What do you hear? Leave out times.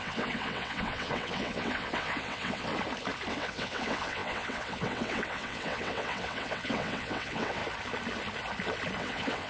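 A jet of water from a garden hose splashing steadily into a swimming pool, churning the surface.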